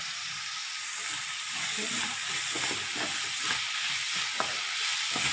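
Diced carrots, beans and onion sizzling in oil in a frying pan as they sauté, stirred with a wooden spatula that scrapes and knocks against the pan in quick, irregular strokes.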